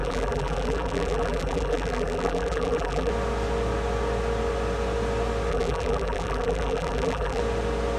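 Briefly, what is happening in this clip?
Steady electrical hum with one strong held mid-pitched tone over a faint even hiss, like running equipment or a fan.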